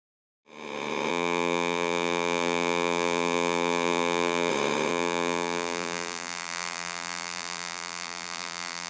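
MIG/MAG welding arc burning steadily: an even buzzing hiss that starts about half a second in, its lower part thinning out about two-thirds through.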